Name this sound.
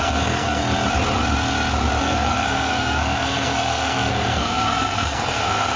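chainsaw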